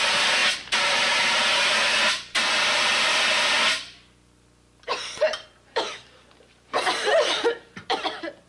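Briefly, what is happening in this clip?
Handheld fire extinguisher discharging onto an oven grease fire.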